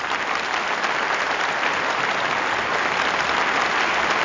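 Audience applauding: a dense, steady wash of many people clapping, swelling a little at the start.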